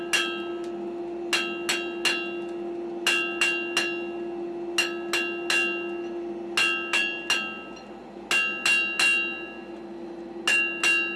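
Blacksmith's hand hammer striking a red-hot bar on an anvil, in quick runs of three or four blows with short pauses between, each blow followed by a bright metallic ring. A steady hum runs underneath.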